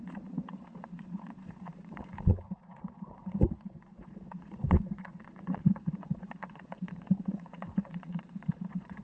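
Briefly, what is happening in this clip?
Muffled underwater sound: a steady low rumble broken by irregular sharp cracks and knocks, several of them loud, such as urchin shells being smashed on the reef.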